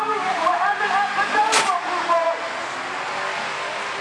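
People's voices talking, with one short, sharp noise a little under two seconds in; the talk thins to a steadier background in the last second or so.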